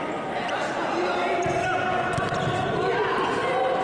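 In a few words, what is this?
futsal game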